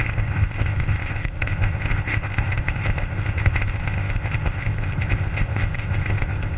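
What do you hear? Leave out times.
Rotax 503 two-stroke twin of a Hy-Tek Hurricane 103 ultralight, driving a three-blade composite propeller, running at low power as the aircraft taxis on the ground.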